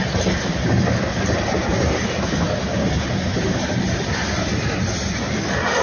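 Freight train of covered hopper cars rolling past close by: steady, deep running noise of steel wheels on the rails.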